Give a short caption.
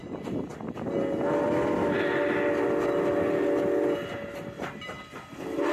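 Steam locomotive CN 89's chime whistle blowing the grade-crossing signal, long, long, short, long, as the train approaches a crossing.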